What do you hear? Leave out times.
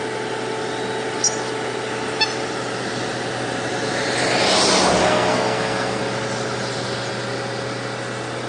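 Volvo crawler excavator's diesel engine running steadily under load as it climbs onto a truck's flatbed.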